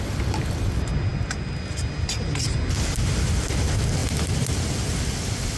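Wood campfire crackling, with about half a dozen sharp, scattered pops over a steady low rumble.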